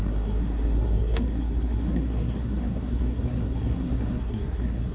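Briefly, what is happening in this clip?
Car cabin noise from a Renault Twingo.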